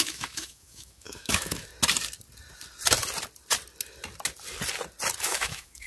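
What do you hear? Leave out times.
Metal tongs picking up burning embers and charred wood and setting them on the cast iron lid of a Dutch oven: irregular crunching, scraping and clicking as the coals are piled on.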